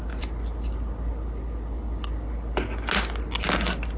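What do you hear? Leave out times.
Small clicks and taps of a thin metal sheet and plastic model parts being handled and bent.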